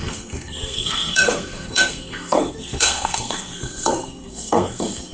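A spoon stirring semolina and curd together in a glass bowl, clinking against the bowl's side in a series of short, sharp clicks about every half second.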